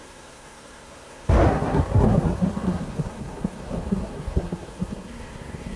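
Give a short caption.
Steady rain.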